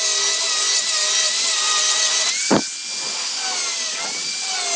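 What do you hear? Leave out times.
Angle grinder with a cut-off disc cutting through a polycarbonate windscreen sheet: a high motor whine that starts at once and sags in pitch each time the disc bites.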